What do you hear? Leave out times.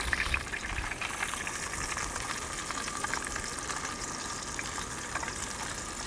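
Whole cornstarch-coated sand sole sizzling in hot oil in a skillet, setting off as the fish goes into the pan: a steady hiss with scattered small crackles.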